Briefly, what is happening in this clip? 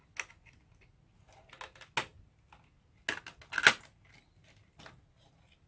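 Scattered clicks, taps and light metal clatter from hands working the metal cassette-loading housing of an opened VCR free and lifting it out of the tape deck.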